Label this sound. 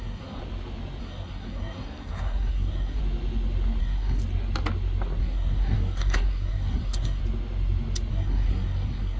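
engine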